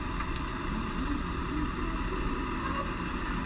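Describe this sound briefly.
A vehicle running steadily, with a constant hum and even noise throughout.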